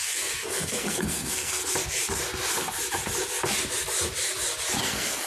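A steady rubbing, scratching sound with many small clicks through it, ending shortly before speech resumes.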